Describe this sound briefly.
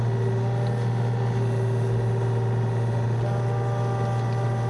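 Yanmar VIO35 mini excavator's diesel engine running steadily under load, with a hydraulic whine whose tones shift as the boom and bucket move.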